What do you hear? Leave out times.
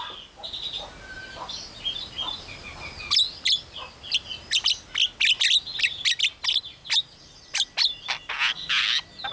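Javan myna singing: fast runs of sharp chattering and clicking notes mixed with short whistles, in bursts with brief pauses.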